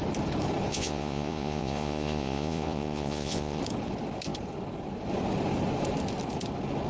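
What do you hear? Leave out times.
Steady road and engine drone heard from inside a moving car, with scattered sharp clicks.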